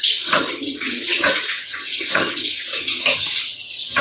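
A hand mixing rice flour and gram flour with hot water in a steel bowl, making chakli dough: repeated rubbing and swishing strokes against the bowl, roughly two a second.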